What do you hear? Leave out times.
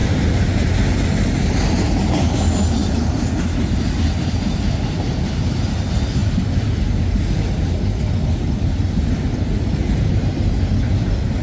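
Freight train of empty autorack cars rolling past, a steady low rumble of wheels on rail.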